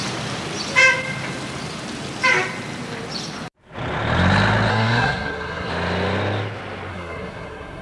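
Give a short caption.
Heavy truck engine running steadily.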